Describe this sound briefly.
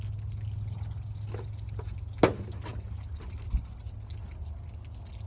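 Water trickling and dripping out of shot plastic water jugs as they are handled.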